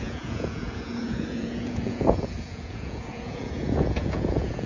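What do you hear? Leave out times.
Wind buffeting the microphone in an irregular low rumble, with a faint steady hum coming and going and a few short knocks.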